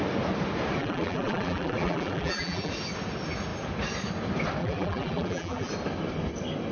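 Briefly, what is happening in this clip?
A train running past on the rails, a steady loud rumble of wheels and cars.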